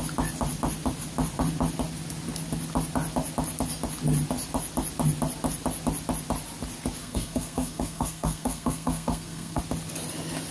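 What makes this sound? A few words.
coloured pencil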